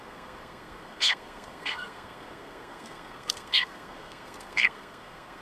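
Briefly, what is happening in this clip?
Boobies calling at a nesting colony.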